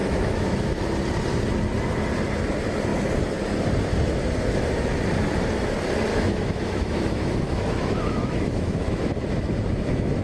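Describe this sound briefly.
Go-kart engine running hard, heard from the driver's seat, its note rising and falling slightly through the corners, with other karts close ahead.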